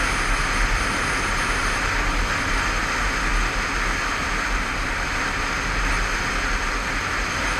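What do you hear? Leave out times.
Steady wind rush over the camera microphone on a moving Honda CBF500 motorcycle, with its 500 cc parallel-twin engine and tyre noise running low underneath. The level stays even throughout, with no gear changes or revving standing out.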